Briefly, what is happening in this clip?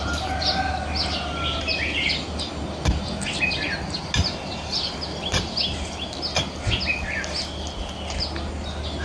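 A hand hoe striking dry, stony soil in sharp, irregular strikes.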